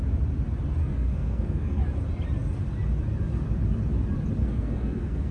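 Jet airliner's engines rumbling low and steady as it climbs away after takeoff, slowly fading.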